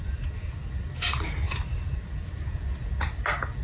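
Small metal clicks as a brake disc and its bolts are handled and fitted onto the hub by hand: a short cluster of clicks about a second in, then three sharp clicks near the end.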